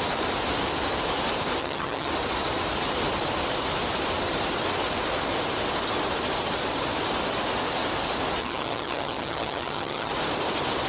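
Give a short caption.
Steady rain, a dense even hiss that keeps on without a break.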